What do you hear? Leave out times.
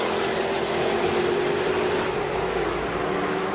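Jaguar F-Type Project 7's supercharged V8 engine and exhaust as the car passes and pulls away.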